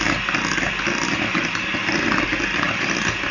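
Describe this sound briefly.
Electric hand mixer running steadily, its beaters whisking a thin creamy pudding batter in a glass bowl.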